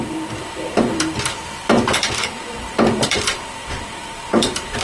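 Small folding table rocking under people's hands, its legs knocking on the floor with a sharp knock about once a second, some followed by a short rattle.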